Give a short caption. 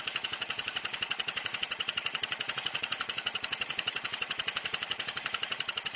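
Royal Enfield Bullet's single-cylinder engine running through a Tail Gunner exhaust, giving a rapid, even beat of exhaust pulses.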